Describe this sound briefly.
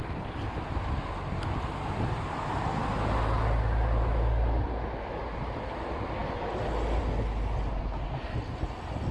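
Wind buffeting the microphone and tyre noise of a 29-inch mountain bike rolling along a paved street, with gusty low rumbles.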